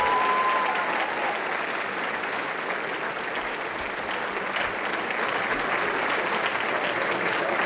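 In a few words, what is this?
applause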